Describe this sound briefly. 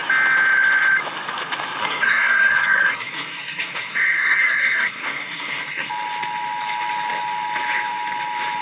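Emergency Alert System monthly test heard over AM radio, with a steady hiss underneath.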